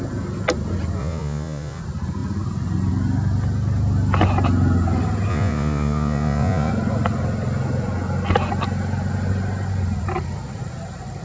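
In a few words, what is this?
vehicle engine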